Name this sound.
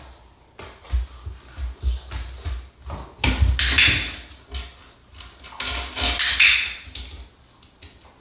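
dog scratching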